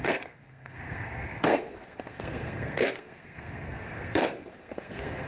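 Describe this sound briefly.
A 500 g, 12-shot aerial firework cake firing in sequence.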